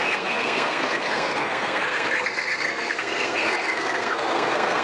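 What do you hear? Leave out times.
Racing go-kart engine running hard at race speed, its pitch gliding up and down, under a dense rushing noise.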